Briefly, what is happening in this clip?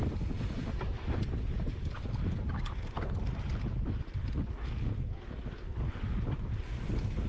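Wind buffeting the GoPro's microphone as a mountain bike is ridden hard over a dirt race circuit, a steady rumbling rush with many small clicks and rattles from the bike and tyres on the rough ground.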